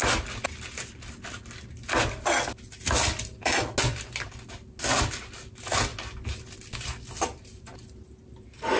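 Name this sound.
knife chopping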